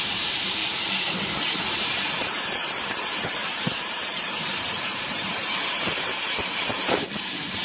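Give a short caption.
Fiber laser cutting head blowing assist gas through its nozzle while cutting sheet metal.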